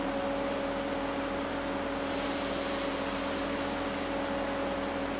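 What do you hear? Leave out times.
Great Western Railway diesel multiple unit standing at the platform with its engine idling: a steady drone with a constant hum, and a few brief hisses now and then.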